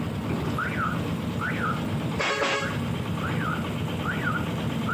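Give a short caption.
Công nông farm truck's diesel engine running steadily while driving, loud through an exhaust pipe that is holed with its inner baffle broken.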